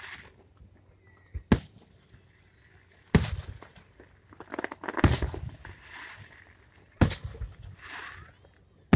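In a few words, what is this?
fireworks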